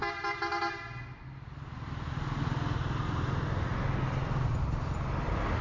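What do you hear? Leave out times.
Scania coach driving with a steady engine rumble and road noise.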